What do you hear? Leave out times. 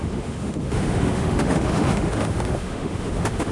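Wind rushing over the microphone of a moving Suzuki V-Strom motorcycle.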